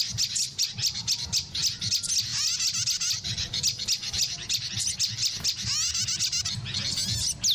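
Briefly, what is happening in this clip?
A dense, layered chorus of songbird calls from a bird-lure mix: sooty-headed bulbuls chattering noisily among sunbird and prinia calls, with rapid high chirps and trills throughout.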